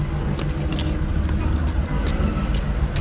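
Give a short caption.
Street traffic.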